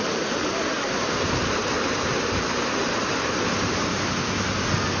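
Gefion Fountain's water jets and tiered cascades splashing: a steady rush of falling water.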